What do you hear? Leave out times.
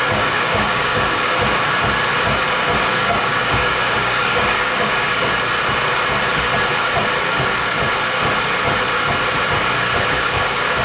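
Milling machine running with an end mill cutting a slot in a metal part as the table feeds: a steady mechanical din with a constant whine over it.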